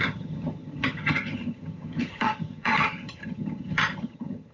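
Metal spoons clinking and scraping against a glass baking dish as oiled sweet potato chunks are tossed, with several sharp clinks about one a second.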